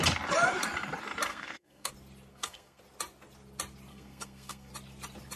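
A short voice-like sound with rustling gives way, about one and a half seconds in, to the steady low electrical hum of an aquarium pump. A soft click repeats under it a little less than twice a second.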